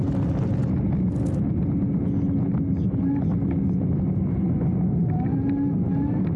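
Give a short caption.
Dualtron Thunder electric scooter riding on a gravel path: a steady rumble of wind and tyres, with the hub motors' whine rising in pitch several times as it speeds up. Scattered clicks and knocks from bumps in the path.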